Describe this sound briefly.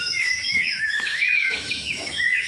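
Small birds chirping over and over in short calls that rise and fall, over a steady high-pitched drone of crickets or other insects.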